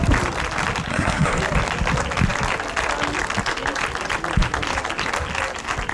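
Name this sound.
applause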